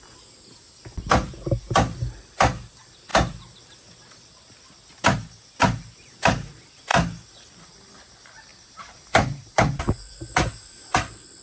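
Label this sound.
bamboo poles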